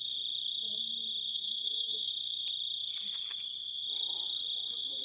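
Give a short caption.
Crickets chirping in a steady night chorus, one high trilling line over another.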